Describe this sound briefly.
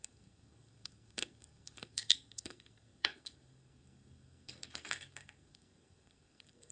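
Plastic lipstick tubes clicking and tapping as they are handled and uncapped: a run of sharp separate clicks.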